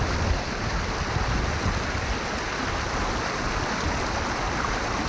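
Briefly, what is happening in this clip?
River rapids rushing and foaming past the rocks of a stone breakwater.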